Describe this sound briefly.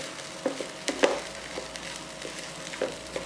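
Fried rice with bell peppers sizzling in a pan as it is stirred and tossed with wooden chopsticks and a wooden spatula, with irregular clicks and knocks of the wood against the pan.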